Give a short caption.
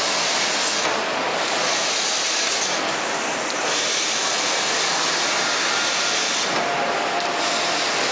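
Steady loud hiss of a 3D laser cutting machine at work, with assist gas rushing from the cutting head as it cuts a formed sheet-metal part.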